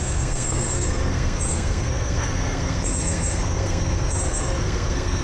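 Insects chirping in short, high-pitched bursts that repeat irregularly about once a second, over a low steady rumble.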